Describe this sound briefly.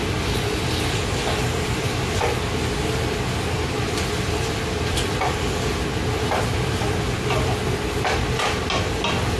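Diced chicken sizzling steadily in olive oil in a skillet.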